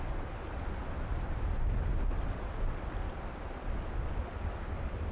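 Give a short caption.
Wind blowing across the microphone: a steady low rumble of buffeting with a hiss over it.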